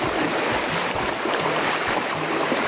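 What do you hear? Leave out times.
Shallow, rocky river rushing over stones: a steady water noise.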